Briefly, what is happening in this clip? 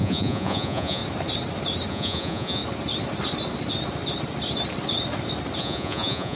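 Concrete mixer truck running with its drum turning as it discharges concrete into pile moulds.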